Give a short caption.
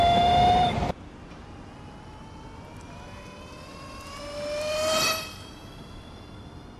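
Arc Aileron v2 electric skateboard's gear-driven Fusion drive whining under full throttle.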